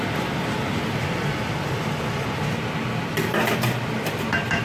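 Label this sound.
saucepan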